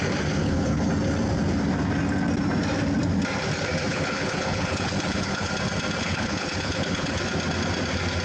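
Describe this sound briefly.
Diesel engines of Komatsu PC200 hydraulic excavators running steadily as they dig.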